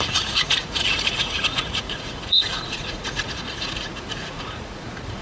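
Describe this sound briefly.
Field hockey play on an artificial-turf pitch.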